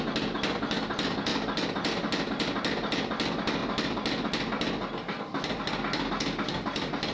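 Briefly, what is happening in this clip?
Power hammer pounding a red-hot iron bar in rapid, steady blows, drawing it out to a tapered point.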